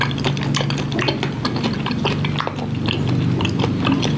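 Close-miked wet chewing of soft, sticky cireng (tapioca fritter) in spicy sauce: many small irregular mouth clicks and smacks, with a low steady hum underneath.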